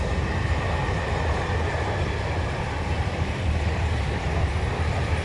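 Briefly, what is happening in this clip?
A freight train of open-top wagons rolling past on the rails, with a loud, steady rumble of wheels on track.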